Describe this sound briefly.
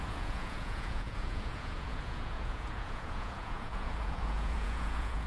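City street traffic.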